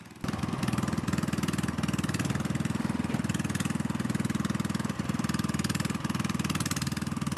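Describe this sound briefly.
Long-tail boat engine running steadily on the water.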